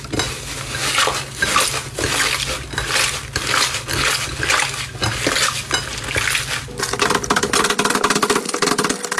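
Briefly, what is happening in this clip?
Slime being squeezed, kneaded and pulled apart by hand.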